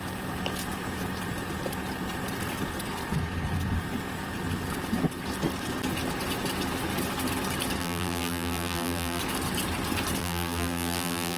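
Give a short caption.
Curry sauce simmering in a frying pan on an induction cooker, over the cooker's steady hum.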